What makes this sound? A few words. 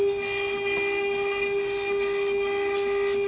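rotary grinder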